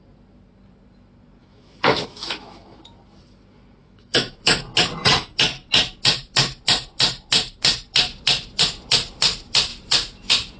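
Small hammer tapping on metal at the vise: a single tap about one and a half seconds in, then a steady run of about twenty sharp taps, about three a second.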